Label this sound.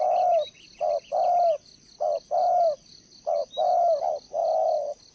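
dove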